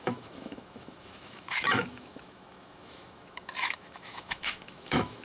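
Knife drawn from a Kydex sheath with a short plastic scrape about one and a half seconds in, then pushed back in with a few clicks and a sharper snap as it seats in the sheath's retention.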